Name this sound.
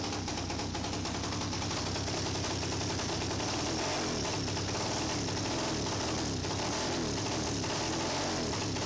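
motorcycle engine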